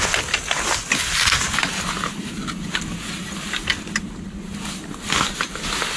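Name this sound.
digging tool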